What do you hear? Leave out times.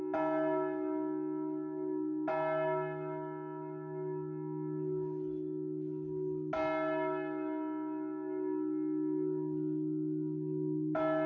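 Swinging bronze church bells of a full peal heard from inside the belfry.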